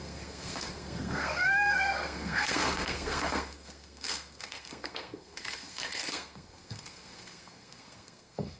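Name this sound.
cat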